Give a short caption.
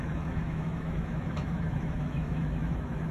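Electric motor of a boat's motorized sun shade running as the shade extends: a steady low hum.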